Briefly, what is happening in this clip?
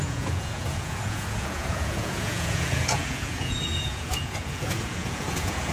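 Steady low rumble of outdoor street background noise.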